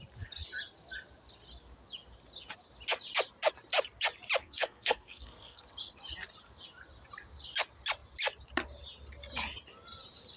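A person calling goats with sharp mouth clicks: a quick run of about eight, roughly four a second, then three more a few seconds later.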